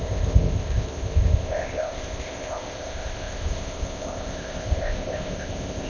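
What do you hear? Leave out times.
Grasshoppers chirring in a steady, high-pitched evening chorus, over a low, uneven rumble of wind on the microphone.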